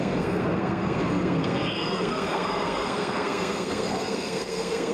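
Seoul Metro Line 2 subway train standing at the platform while passengers board: a steady, fairly loud rush of train and station noise, with a thin high whine joining in about two seconds in.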